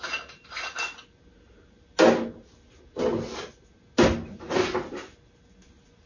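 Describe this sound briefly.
Metal faucet parts knocking against a stainless steel sink.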